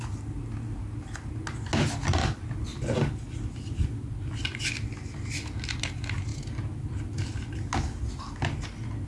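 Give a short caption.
Handling noise from a plastic video doorphone outdoor unit and its cables: scattered clicks, taps and light knocks as it is turned over and a small connector is fitted into its back.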